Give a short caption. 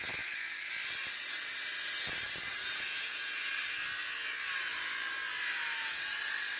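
Corded circular saw ripping along the length of a wooden board.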